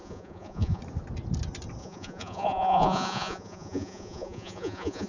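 Water splashing and sloshing against the side of a boat, with scattered short knocks and a louder splashy rush lasting about a second, about two seconds in.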